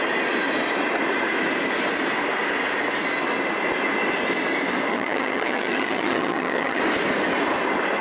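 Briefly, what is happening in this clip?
Freight cars of a CSX mixed freight train rolling steadily past: continuous rumble and wheel clatter on the rails, with a steady high-pitched tone running over it.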